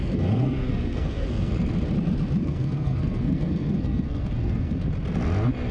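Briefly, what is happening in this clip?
Small Yamaha outboard motor on an inflatable boat, running unevenly at low speed under wind and splashing-water noise.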